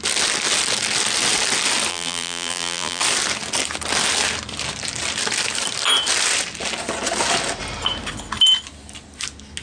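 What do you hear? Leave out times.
Clear plastic bag crinkling as a new cast piston is unwrapped from it.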